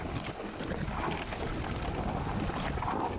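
Wind buffeting the microphone over the rumble of a mountain bike rolling fast along a rough dirt singletrack, with irregular rattles and knocks from the bike jolting over the ground.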